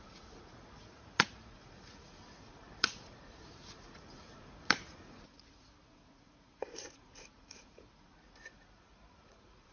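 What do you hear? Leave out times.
Hard clicks and knocks of flat stone pieces being handled and set into a small mud-brick hearth frame.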